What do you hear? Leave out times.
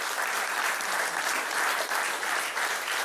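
Audience applauding.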